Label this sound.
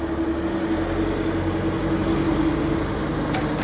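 crossing barrier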